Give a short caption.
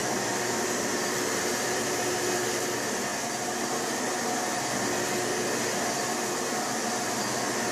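Hoover Preferred upright vacuum cleaner running steadily at full power: a constant motor whine over a rush of air.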